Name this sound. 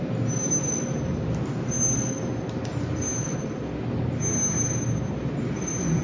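room ambience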